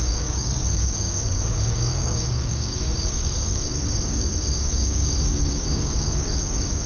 Col du sapenay, Entrelacs, France - Prairie altitude
Une prairie ensoleillée au col du Sapenay, polyrythmie naturelle des stridulations, grillons, criquets, sauterelles. De temps à autre utilisée comme pâturage pour les vaches.
France métropolitaine, France, 10 July